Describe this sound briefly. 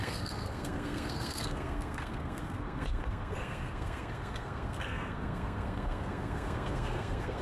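Hooked striped bass splashing at the river's surface as it is reeled in and hauled out onto the bank, over a steady rushing background noise.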